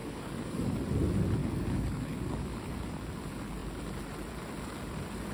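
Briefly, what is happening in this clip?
Steady hiss of heavy rain.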